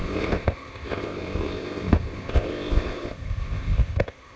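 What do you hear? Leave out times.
Off-road motorcycle engine revving up and down in repeated surges as it rides, with knocks and rattles from the bike and camera over bumps.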